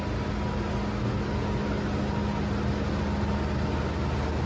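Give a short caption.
Steady hum inside a standing MTR M-train carriage, from its air-conditioning and onboard equipment running, with a constant low drone beneath.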